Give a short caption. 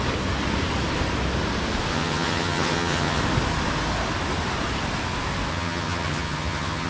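Steady rush of small waves washing onto a sandy beach.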